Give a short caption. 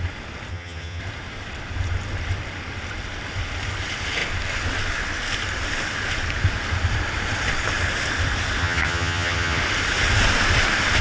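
Whitewater rapids rushing and splashing around a kayak, with wind rumbling on the microphone.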